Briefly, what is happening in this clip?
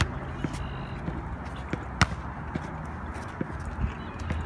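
A basketball striking the hoop and bouncing on an asphalt court: a handful of sharp thuds.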